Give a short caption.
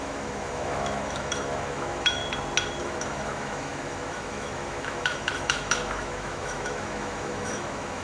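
Metal spoon scraping and tapping against a small cup as gram flour is knocked out of it into a mixing bowl.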